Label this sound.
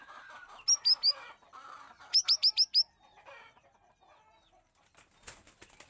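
bulbul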